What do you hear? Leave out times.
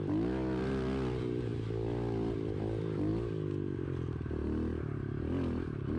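Pit bike engine revving hard and easing off over and over as it is ridden along a rough dirt trail, its pitch rising and falling with the throttle.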